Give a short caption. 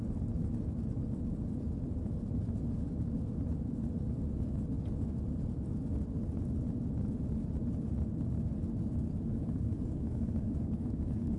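Airbus A330-200 cabin noise during the climb after takeoff: the engines at climb power and the airflow over the fuselage make a loud, steady low drone.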